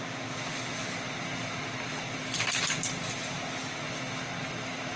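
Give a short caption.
A steady low mechanical hum.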